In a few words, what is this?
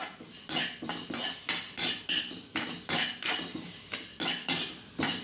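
ladle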